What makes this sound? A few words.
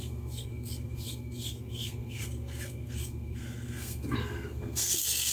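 safety razor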